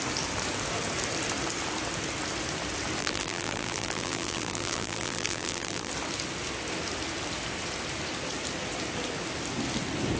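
Steady rain falling on wet ground and puddles, many small drop ticks over an even hiss.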